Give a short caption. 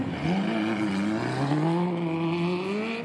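Small rally hatchback's engine revving hard and dropping back over and over as it is driven through tight turns, with stretches of tyre squeal.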